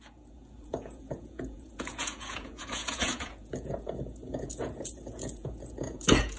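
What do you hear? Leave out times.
Foil packaging and a thin plastic cookie tray crinkling and crackling in the hands as coconut cookies are taken out and set into a glass jar, with small clicks and knocks of cookies against the glass.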